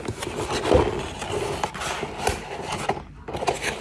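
Hands handling a paint set and its packaging: rubbing and scraping, with a sharp knock about a second in and a few lighter clicks later.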